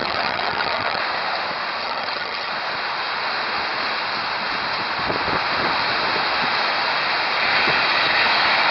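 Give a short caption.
Boeing 737 jet airliner in Southwest Airlines colours flying low overhead on final approach.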